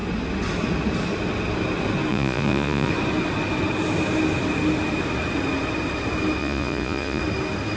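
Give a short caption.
Paris Métro train pulling into the station and braking to a stop.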